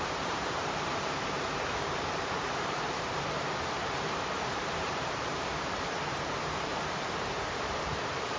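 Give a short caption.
Heavy rain pouring steadily onto coconut palm fronds, foliage and tiled roofs: a dense, even hiss with no breaks.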